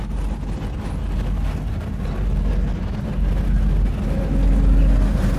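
Deep, steady rumble of a large ship coming close in, growing steadily louder, with a faint tone joining in over the last second or two.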